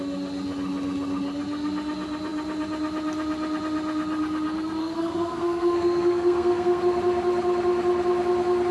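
Home-built rig of a converted LG washing-machine direct-drive motor belt-driving a direct-drive rotor used as a permanent-magnet generator, running with a steady electric whine. The pitch creeps up as the rig speeds up, with a small step up about five seconds in.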